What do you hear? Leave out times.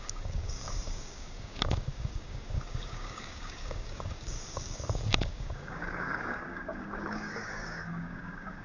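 Scuba diver breathing through a regulator underwater.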